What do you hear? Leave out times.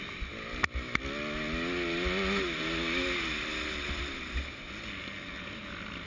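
Motocross bike engine under hard riding, its revs rising and falling again and again, with a rush of noise over it and a few sharp knocks.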